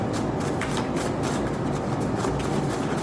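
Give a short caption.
Tarot cards being shuffled by hand: a faint, continuous run of small clicks.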